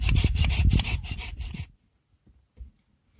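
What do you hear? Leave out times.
Hand saw cutting through a tree branch in rapid repeated strokes.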